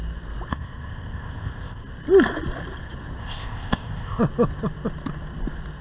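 Water lapping and gurgling against a kayak hull, with a few sharp light clicks. A man laughs about two seconds in, and there are more short laughs near the end.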